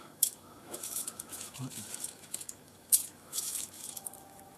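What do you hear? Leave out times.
Small pieces of rough opal clicking and rattling against each other as fingers sort through a pile of them.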